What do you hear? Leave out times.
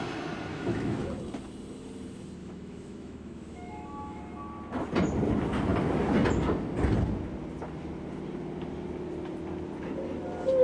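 Tokyu 8500 series commuter train slowing down, heard from inside the car: the traction motors whine steadily downward in pitch under braking while the running noise fades as the train comes to a stop.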